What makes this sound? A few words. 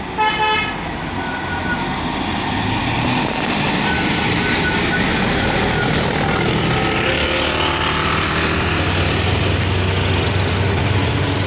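bus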